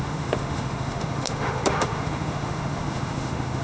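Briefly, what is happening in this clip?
Steady low hum of city street traffic.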